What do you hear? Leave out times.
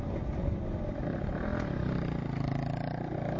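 Dirt bike engine running under way along a trail, its pitch rising and falling as the rider works the throttle and gears, heard from the rider's helmet with a steady rumble of wind and trail noise.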